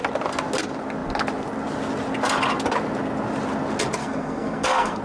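Light clicks and rustles of a pilot's flight helmet and its fittings being handled in gloved hands, over a steady low hum; a sharper click comes about four and a half seconds in.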